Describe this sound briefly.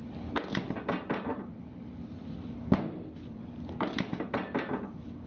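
Chiropractic drop table's drop section giving way under quick hand thrusts on the mid-back.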